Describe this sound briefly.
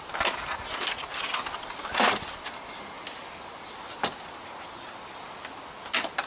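Scattered plastic clicks and knocks as wiring connectors are unclipped from the back of a 2001 VW Beetle's inner door trim panel.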